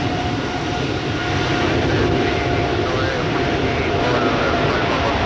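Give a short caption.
Boeing 777-300ER's two GE90-115B turbofan engines at high thrust during the takeoff run.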